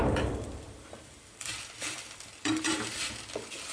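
Wooden spatula stirring grated beetroot, carrot and boiled potato in an aluminium kadai: a thud at the start, then scrapes and a few knocks against the pan, with a soft sizzling hiss.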